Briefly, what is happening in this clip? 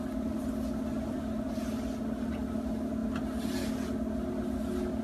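A steady low mechanical hum with a constant pitch, with a few faint rustles of cotton cloth being smoothed and folded.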